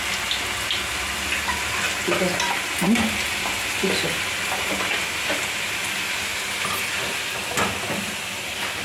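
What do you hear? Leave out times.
Puris deep-frying in hot oil: a steady sizzle, with a few light knocks of a utensil against the pan.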